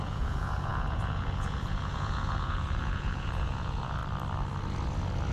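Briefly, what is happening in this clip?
Piper PA-28 light single-engine aircraft.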